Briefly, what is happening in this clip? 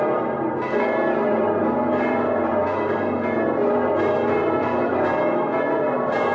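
Full peal of the Dom Tower's large swinging church bells, all rung together, heard close up in the bell chamber. Many bells strike out of step with one another, and each tone rings on into the next, making one continuous, dense clangour.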